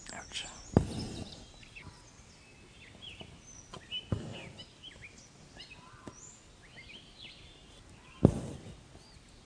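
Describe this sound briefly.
Songbirds chirping and singing, with several short sharp thumps scattered through.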